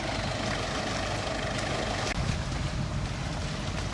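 Engine idling with a steady low rumble and a faint steady hum, with a few light clicks over it.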